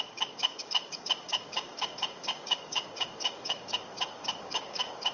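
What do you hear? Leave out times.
Squirrel barking.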